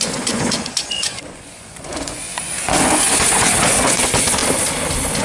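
Downhill mountain bike passing close on a loose dirt track. Sharp clicks and rattles come first, then about three seconds in the tyres scrabble and skid loudly through loose dirt and gravel for a couple of seconds.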